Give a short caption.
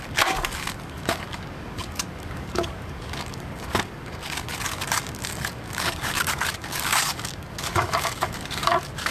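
Kitchen knife cutting through crisp cabbage leaves and green stalks on a plastic cutting board.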